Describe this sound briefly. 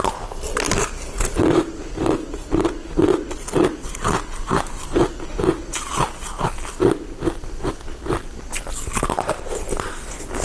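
A person biting and chewing frozen ice blocks dusted with powdered sugar: a steady run of crisp crunches and chewing.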